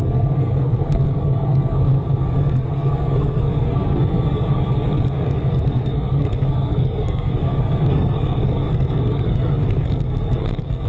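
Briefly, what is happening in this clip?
Wind and road noise on the handlebar-mounted camera of a road bike descending at speed.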